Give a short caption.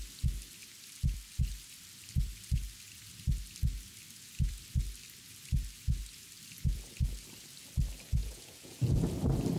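A slow, steady heartbeat.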